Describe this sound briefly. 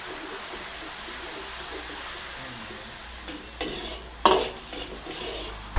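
Sautéed garlic, onion and chorizo with tomato sauce sizzling steadily in a pan while being stirred, with a few sharp knocks of the utensil against the pan.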